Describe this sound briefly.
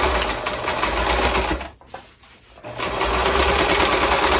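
Sewing machine stitching through fabric at a steady speed.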